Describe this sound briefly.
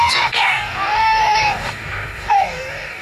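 A baby crying through a baby monitor's speaker: four wails, two of them long and held.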